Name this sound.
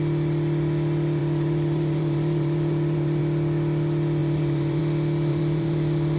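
fire truck engine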